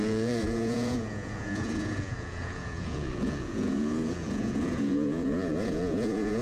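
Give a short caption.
Yamaha YZ250 two-stroke dirt bike being ridden hard, its engine revving up and dropping back again and again as the throttle is opened and rolled off.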